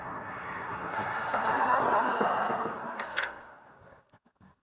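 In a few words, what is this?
clutch pedal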